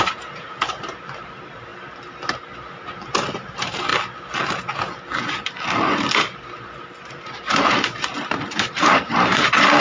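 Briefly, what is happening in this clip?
Serrated bread knife sawing through a crusty sourdough loaf on a wooden board.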